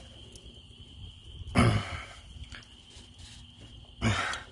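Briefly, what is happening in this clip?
Serpentine belt being worked by hand onto the pulleys and a new belt tensioner: scattered clicks and light knocks of rubber and metal.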